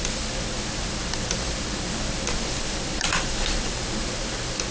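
Sparse clicks of a computer keyboard and mouse, a single key or button press every second or so, with a louder double click about three seconds in. A steady low hum runs underneath.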